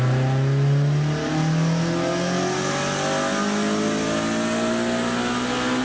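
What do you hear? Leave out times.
Toyota 4A-GE big-port 1.6-litre twin-cam four-cylinder making two full-throttle dyno pulls.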